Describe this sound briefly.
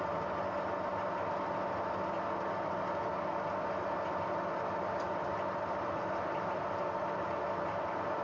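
A metalworking machine tool running steadily, a constant motor and gear whine with even mechanical noise and no change in speed.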